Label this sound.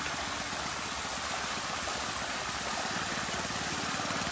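water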